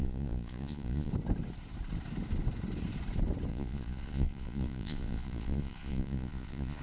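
Swaraj tractor diesel engines running hard under load as one tractor tows another that is stuck in mud with a fully loaded sand trolley. A dense, uneven low rumble.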